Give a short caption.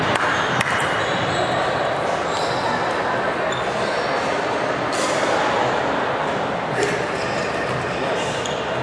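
Badminton play in a large, echoing hall: sharp racket hits on the shuttlecock, footfalls and short shoe squeaks on the wooden court, over steady background chatter from spectators.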